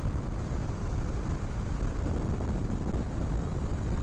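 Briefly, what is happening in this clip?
Riding noise of a Honda CBR500R sport bike cruising at road speed: a steady rush of wind over the microphone with the parallel-twin engine running underneath.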